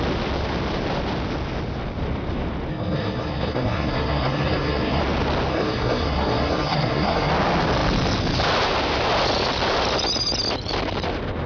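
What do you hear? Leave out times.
Loud rush of wind and road noise from a car at motorway speed, starting abruptly, with the engine's steady low hum underneath.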